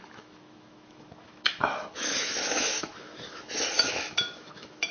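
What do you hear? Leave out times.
Chopsticks clicking and scraping against a metal baking tray while black-bean noodles are eaten, with several longer stretches of slurping and chewing between the clicks. A faint steady hum runs underneath.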